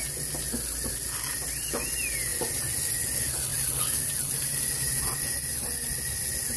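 Water from a garden hose splashing steadily onto wet concrete, a constant high hiss, while a white-crowned parrot bathes in the puddle. There are a couple of short high chirps about one and a half seconds in.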